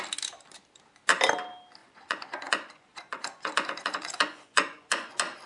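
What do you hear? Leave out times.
Ratchet wrench clicking in repeated quick runs as it is swung back and forth, turning a 5/8-inch spark plug socket on an extension to unscrew a spark plug from a Kawasaki Vulcan 800 V-twin's cylinder head.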